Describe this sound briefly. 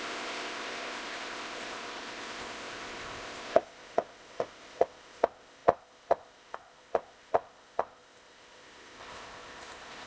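Evenly spaced hammer blows on the wooden pole frame, each with a short ringing knock.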